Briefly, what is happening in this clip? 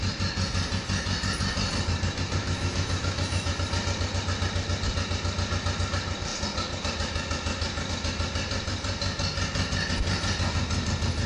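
A 1955 John Deere 40S tractor's two-cylinder engine running as the tractor is driven along, with a steady, even string of firing pulses.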